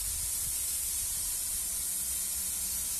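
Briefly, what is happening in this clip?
Gravity-feed air spray gun spraying wall paint: a steady, high-pitched hiss of compressed air atomising the paint, unbroken throughout.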